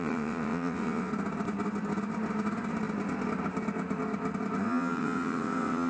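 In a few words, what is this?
snowmobile engine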